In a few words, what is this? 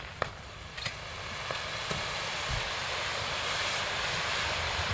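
firework fountain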